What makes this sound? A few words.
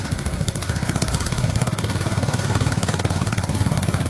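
lawn mower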